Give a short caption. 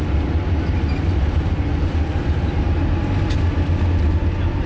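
Airbus A380 heard from inside the cabin: a loud, steady deep rumble from the Rolls-Royce Trent 900 engines, with a thin whine rising slowly in pitch.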